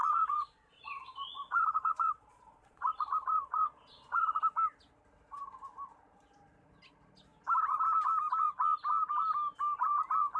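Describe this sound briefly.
Zebra doves (perkutut) cooing.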